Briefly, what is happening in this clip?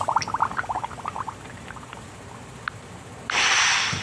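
Orca (killer whale) calls.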